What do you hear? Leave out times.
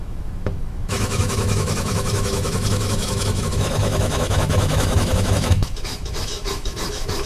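Charcoal scratching on medium-surface sketch paper.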